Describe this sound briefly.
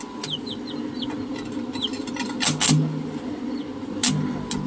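Electric arc welding with a small portable inverter stick welder: the arc crackles in short bursts as it is struck and broken again and again.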